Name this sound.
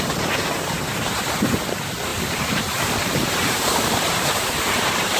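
wind and skis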